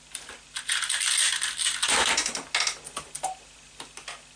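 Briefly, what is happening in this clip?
Laptop keyboard being typed on in two quick bursts of keystrokes.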